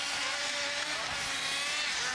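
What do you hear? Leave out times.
Several nitro-powered HPI MT2 radio-controlled monster trucks, their small two-stroke glow engines buzzing at a high pitch, overlapping and revving up and down.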